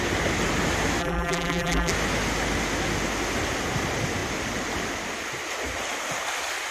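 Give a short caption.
Floodwater rushing against the front of a jeep as it drives through deep water, a steady churning wash.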